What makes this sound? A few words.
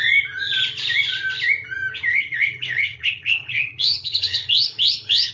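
hwamei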